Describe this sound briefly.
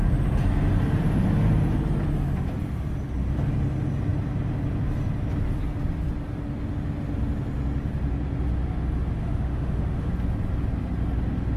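Hino Blue Ribbon City Hybrid bus, a diesel-electric hybrid, heard from inside while under way.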